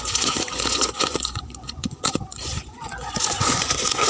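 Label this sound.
plastic wrapping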